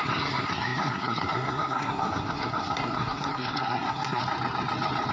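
Tractor-driven groundnut thresher running steadily, the tractor's diesel engine working under constant load over the thresher's steady mechanical drone, with a few faint ticks.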